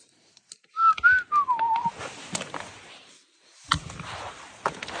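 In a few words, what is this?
whistling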